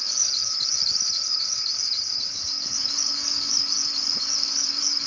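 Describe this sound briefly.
High-pitched squeal from the accessory belt drive of a BMW 728i E38's idling inline-six engine, a steady shrill whistle with a slightly wavering edge. Workshops put it down to the drive belt, and the belt, idler pulley and belt tensioner are due to be replaced.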